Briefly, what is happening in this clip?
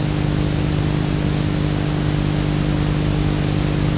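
Steady hiss with a low electrical hum underneath, no other sound, slowly growing louder: the noise floor of an old film soundtrack transfer.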